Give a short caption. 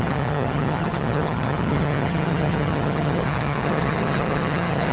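Rooftop air-conditioning equipment running: a steady mechanical rush with a constant low hum.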